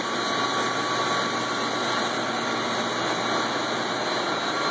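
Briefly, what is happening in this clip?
Steady, loud drone of boiler-room machinery: boilers, a chiller and circulating pumps running together.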